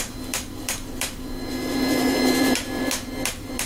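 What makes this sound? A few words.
hammer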